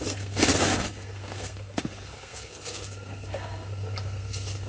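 Rustling and scraping of clothing against the camera as it is handled and moved about, with a louder brush just under a second in and a sharp knock about two seconds in, over a steady low hum.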